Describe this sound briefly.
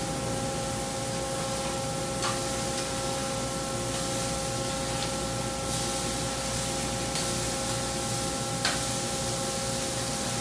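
Burger patties sizzling on a gas char-broiler, a steady hiss, over a steady hum of several pitches. A few light clicks as the patties are turned with a metal spatula.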